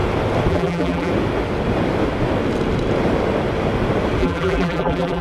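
Steady wind rush on the microphone of a Honda Vario scooter moving along an open road, with the scooter's engine and tyre noise underneath.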